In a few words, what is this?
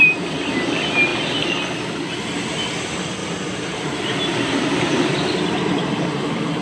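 background noise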